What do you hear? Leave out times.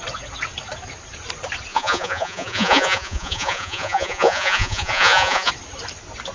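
Shallow muddy water splashing and sloshing in irregular bursts as someone wades and grabs fish by hand.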